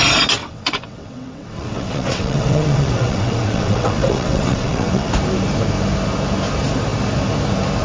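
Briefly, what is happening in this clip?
Restaurant work noise.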